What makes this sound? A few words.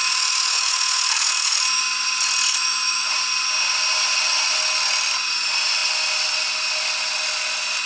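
wood lathe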